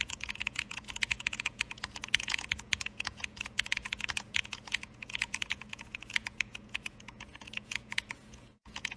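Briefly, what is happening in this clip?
Typing on a CannonKeys Vicious40 40% mechanical keyboard in a CNC aluminium case, with polyfill in the case and a painter's-tape force-break mod on its metal-on-metal mounts.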